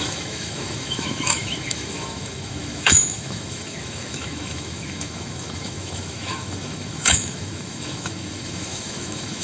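Metal digging tool driven into stony earth while digging out yams: two sharp hits, about four seconds apart, each with a brief metallic ring.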